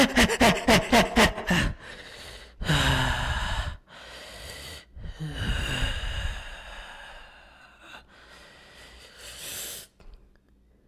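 A man laughing in quick, loud bursts for about a second and a half, then heavy breaths and gasps. A short hiss comes near the end.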